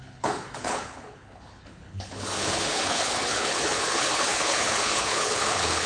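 Two short knocks, then a hair dryer switched on about two seconds in and running steadily with an even blowing hiss.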